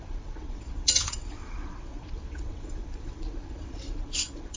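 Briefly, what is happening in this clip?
Long steel cylinder studs for a Honda C70 engine clinking against one another as they are handled and sorted.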